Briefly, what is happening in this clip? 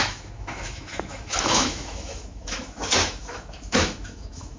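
Irregular sharp clicks and light knocks, about six in all, with short rustles between them.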